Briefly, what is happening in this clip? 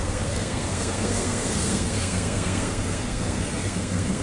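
Container freight wagons rolling past on the nearest track.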